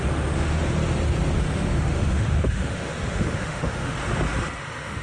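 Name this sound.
wind noise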